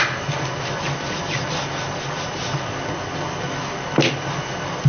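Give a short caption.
Wooden rolling pin rolling out a sheet of dough on a board.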